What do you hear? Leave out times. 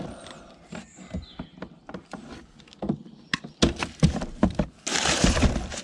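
Hands rummaging through a box of discarded household junk and pulling out tangled electrical cables: irregular rustling with scattered clicks and knocks as plugs and objects clatter together.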